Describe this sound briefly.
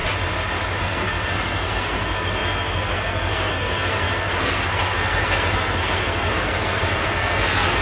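Canadian Pacific freight train's diesel locomotives approaching, a steady low engine rumble growing gradually louder.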